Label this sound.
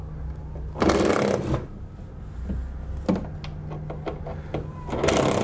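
impact driver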